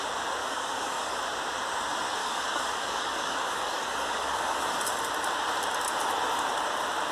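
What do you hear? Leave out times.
Steady rushing outdoor noise.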